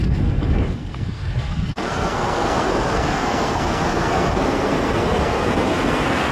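Wind buffeting the microphone with light water splashing. About one and a half seconds in it cuts suddenly to the steady rushing hiss of a breaking wave's whitewater.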